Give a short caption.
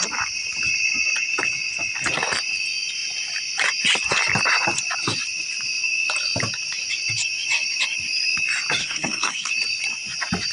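A steady, high-pitched chorus of night insects, with irregular scratching, rustling and clicking from baby raccoons moving about on a wooden deck and over a person's clothes.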